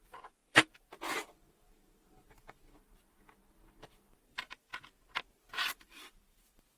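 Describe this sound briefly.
Small metal calendar parts being handled and fitted together by hand on a wooden table: scattered light clicks and rubs.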